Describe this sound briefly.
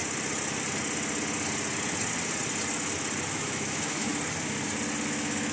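Richpeace multi-head computerized embroidery machine running and stitching: a steady mechanical chatter of needles and drive with a constant hum.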